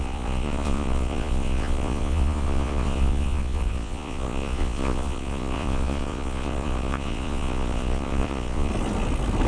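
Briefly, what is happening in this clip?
A mountain bike rolling fast down a dry dirt forest trail: a steady rush of wind on the helmet or handlebar camera's microphone over tyres rumbling and crackling on dirt and loose stones.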